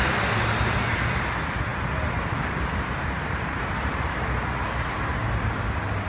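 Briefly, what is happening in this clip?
Street traffic noise.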